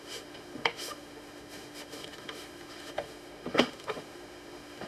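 Light clicks and taps of a cloth and tool working against the steel receiver of an M1 rifle as its grooves are wiped clean, the sharpest tap about two-thirds of the way through, over a faint steady hum.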